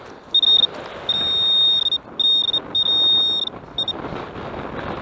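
Garrett handheld pinpointer probe sounding its high, steady alert tone in short on-and-off bursts as its tip is worked through a handful of wet mud, signalling metal close to the tip; the tone stops about four seconds in.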